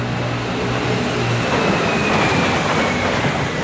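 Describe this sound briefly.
Road traffic passing close by.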